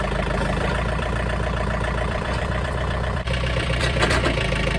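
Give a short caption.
Compact tractor engine running just after being started, growing gradually louder as the tractor approaches.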